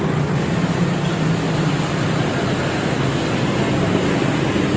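Steady low rumbling background noise, even throughout with no distinct events.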